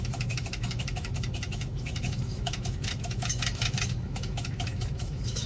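Bristles of a wide flat watercolour brush scrubbing and dabbing pigment in a palette: a quick run of light, scratchy taps, several a second, over a low steady hum.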